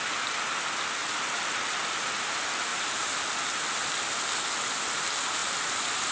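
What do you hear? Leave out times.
Heavy rain falling steadily, splashing into standing water and onto grass and wet ground in an even hiss.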